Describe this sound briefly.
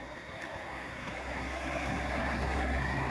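A road vehicle approaching.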